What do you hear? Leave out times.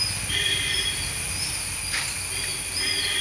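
Outdoor natural ambience: a steady low rumble under a constant thin high tone, with bursts of insect or bird chirping.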